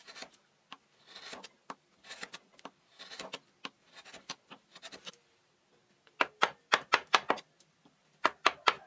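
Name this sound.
carving gouge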